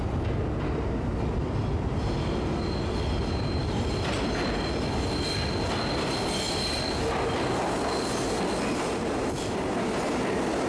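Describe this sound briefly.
R62A subway train approaching out of the tunnel and pulling into an underground station along the platform: a loud, steady rumble of steel wheels on rail.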